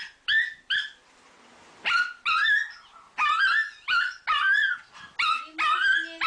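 A Maltese giving a rapid series of short, high-pitched yipping barks, with a brief pause about half a second in before they start again.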